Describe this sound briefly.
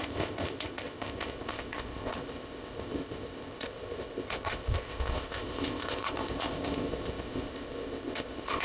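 Irregular small clicks, taps and now and then a louder knock of a screwdriver and fingers undoing the screws in the plastic bottom case of a Dell Inspiron 3793 laptop.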